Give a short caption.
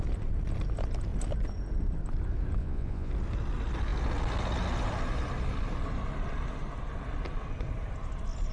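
Strong, cold wind buffeting the microphone, a deep rumble throughout.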